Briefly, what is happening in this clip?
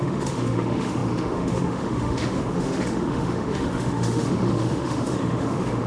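Eating sounds: irregular wet squishing, smacking and small clicks of a rice and fish curry meal being mixed and eaten, over a steady low hum.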